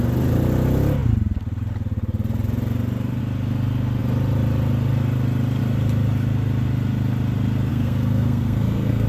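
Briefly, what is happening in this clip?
Four-wheeler (ATV) engine running steadily as it rides along a snowy trail.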